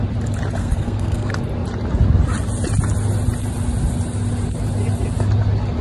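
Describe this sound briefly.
Steady low rumble with a faint constant hum and an even hiss, plus a few faint clicks.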